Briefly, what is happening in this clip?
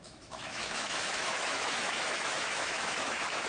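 Audience applauding.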